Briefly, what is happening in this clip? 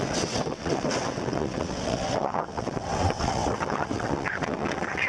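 Roller coaster heard from a riding car: wind rushing over the microphone along with the rumble and clatter of the train running on its steel track.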